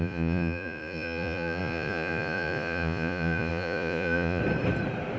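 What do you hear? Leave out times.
A train running past on the rails with a steady rumble.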